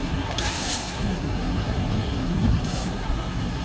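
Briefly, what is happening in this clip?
Heavy rain: a low, uneven rumble that swells and eases, with scattered sharp drips and clinks.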